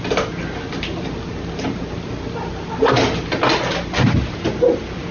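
Handling noises as packing tape is peeled off a new embroidery machine: quiet at first, then a few short knocks and rustles about three seconds in and a few more over the next second.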